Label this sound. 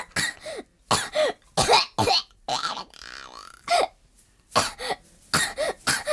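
person coughing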